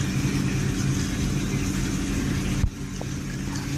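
Steady hum of a hydraulic bench's electric pump running, with one sharp knock a little under three seconds in.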